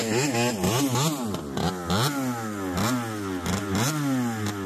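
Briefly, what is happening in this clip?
1989 Kawasaki KX80 single-cylinder two-stroke dirt bike engine revving up and dropping back again and again as the bike is ridden and shifted through the gears.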